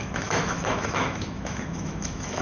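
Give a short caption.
Playing-card-sized oracle cards being handled and laid down on a table.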